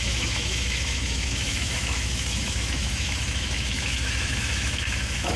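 Whole fish frying in hot oil in a metal pan: a steady sizzle with small crackles and spits, over a low steady hum.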